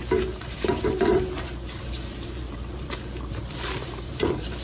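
Butter-and-flour roux sizzling in a large metal pot while a silicone spatula stirs and scrapes across the pot bottom. A few louder scrapes come in the first second and a half, and one more about four and a half seconds in.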